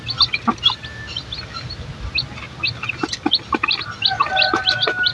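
Newly hatched chicks peeping faintly, with many short, high chirps in quick succession and a few soft taps.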